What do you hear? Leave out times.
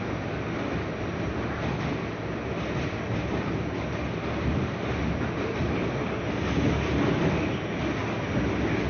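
Kawasaki R68A subway car running along the track, heard from inside the car: a steady rumble of steel wheels on rail, with a few sharp clacks over the rail joints.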